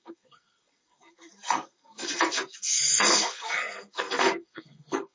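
Packaging and plastic parts of a new popcorn machine being handled: a few short knocks and clatters, with a longer rustle about two and a half seconds in.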